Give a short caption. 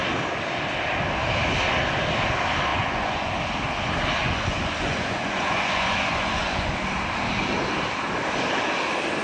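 Airbus A320's twin jet engines running at taxi power while the airliner rolls slowly and turns onto the runway.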